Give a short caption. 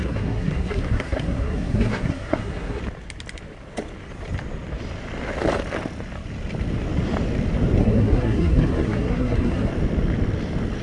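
Mountain bike riding down a snowy trail: a steady rush of wind buffeting the microphone.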